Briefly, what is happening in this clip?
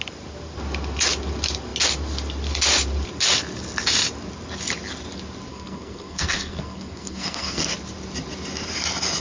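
Small brass lighter parts being worked by gloved hands: short bursts of rubbing and scraping as the threaded brass pieces are turned and unscrewed.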